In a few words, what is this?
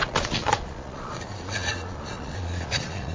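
canteen cup lid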